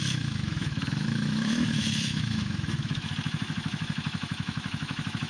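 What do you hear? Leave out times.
Honda Gorilla Z50J's four-stroke single-cylinder engine, a CD90 unit bored up to 105cc, idling steadily.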